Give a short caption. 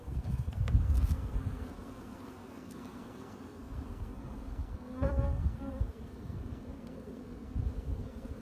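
Honeybees buzzing steadily around open hives, a low hum.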